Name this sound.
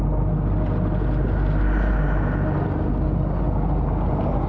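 underwater rumble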